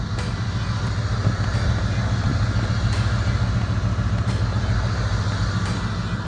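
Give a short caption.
Engine of a GMT400 Chevy K1500 pickup idling steadily, a low, evenly pulsing rumble.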